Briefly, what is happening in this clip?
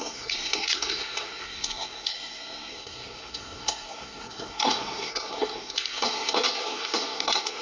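Computer keyboard keys and mouse buttons clicking irregularly in scattered clusters, some clicks sharper and louder than others.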